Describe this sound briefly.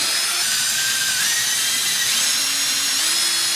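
Cordless drill boring holes into a wooden board.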